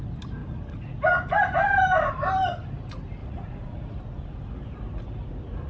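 A rooster crowing once, a call of about a second and a half that starts about half a second in and breaks into several segments.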